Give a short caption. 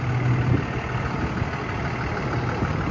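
A 2017 International 4300's 6.7-litre Cummins inline-six turbodiesel idling steadily.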